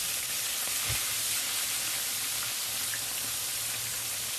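Battered frogs deep-frying in a pan of hot oil: a steady sizzling hiss, with one low thump about a second in.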